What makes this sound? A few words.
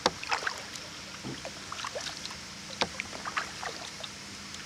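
kayak paddle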